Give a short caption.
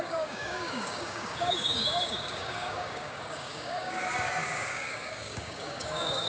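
Basketball game sounds in a gym.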